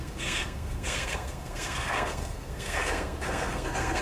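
Felt-tip marker drawing on paper: a series of faint short strokes, about one or two a second, as it traces a curved outline.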